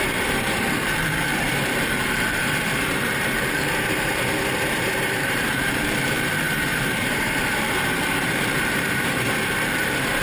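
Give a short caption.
Red compact tractor's engine running steadily as it is driven over a field.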